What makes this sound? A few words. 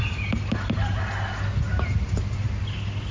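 goose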